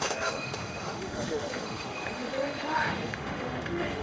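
Indistinct voices of people talking at a track meet, with a couple of sharp clicks right at the start. A set of faint, steady high-pitched tones runs underneath and stops about three seconds in.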